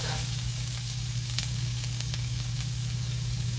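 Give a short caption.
Diced onions and green peppers sizzling steadily as they sauté in a hot nonstick frying pan, over a steady low hum.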